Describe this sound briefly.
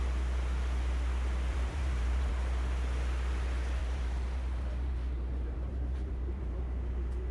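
A harbour ferry's engine running with a low, steady drone, under wind on the microphone and water rushing past the hull.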